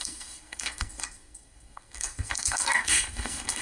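Clear plastic sleeve pages of a ring-binder sticker album being handled and turned: a few soft clicks at first, then a busier run of rustling and clicking in the second half.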